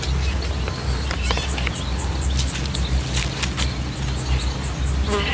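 Outdoor ambience: a steady low rumble with scattered small clicks and rustles, a run of faint high chirps at about four a second midway, and a brief higher call near the end.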